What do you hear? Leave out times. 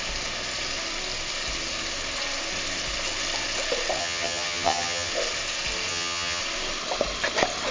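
Steady gentle sizzling of minced beef, onion and stock cooking in a Dutch oven on a gas hob, with a few short soft scrapes and plops as baked beans are pushed out of tins with a wooden spoon and drop into the pot.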